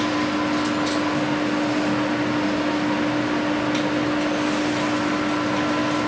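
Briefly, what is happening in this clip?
Steady fan-like hum with a constant low tone beneath an even whir, and a few faint light clicks.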